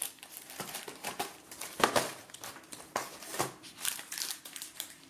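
Packaging being handled: a cardboard cake box and a plastic-wrapped snack cake rustling and crinkling in irregular bursts, with a few sharper crackles, the loudest a little over one and a half seconds in.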